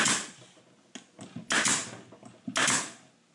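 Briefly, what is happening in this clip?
Pneumatic nailer driving nails through a pine board into the glued joints below.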